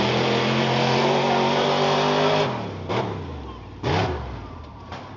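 Off-road race truck engine running hard at high revs, then dropping in pitch and fading about two and a half seconds in as the driver lets off. Two short rev blips follow.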